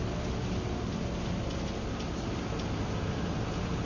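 Toyota Coaster BB43 minibus's Euro II diesel engine running while the bus is under way, heard from inside the cabin beside the driver as a steady low drone.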